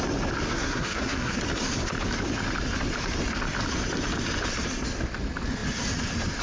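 A mountain bike running fast down a dry dirt trail: tyre noise and rattling from the chain and frame over the bumps, under a steady low rush of wind on the microphone.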